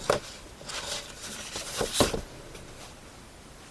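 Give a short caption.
Paper rustling and light knocks as sketchbooks and loose paper sheets are handled and their pages turned.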